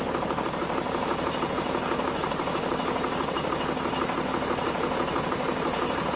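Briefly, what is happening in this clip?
Tractor's front-end loader engine running steadily while the loader holds and lifts a heavy load on straps.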